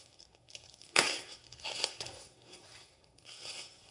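Plastic packaging being pulled off a basket and crinkled by hand, in short irregular rustles, the loudest about a second in.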